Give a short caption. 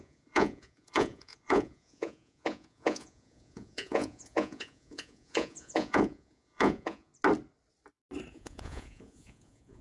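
A tool striking wood in repeated blows, such as an axe or machete chopping timber.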